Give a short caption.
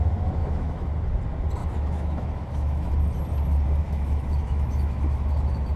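Heavy diesel engine of earthmoving machinery running steadily with a low rumble, with a few faint knocks.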